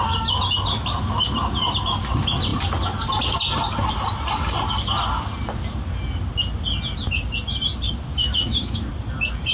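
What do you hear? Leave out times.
A flock of young chicks, a couple of weeks old, peeping: many short, high chirps overlapping throughout, over a faint low rumble, with a few sharp taps.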